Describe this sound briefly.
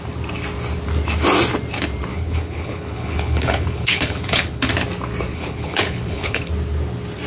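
Metal cutlery clicking against the plate as food is picked up and scooped.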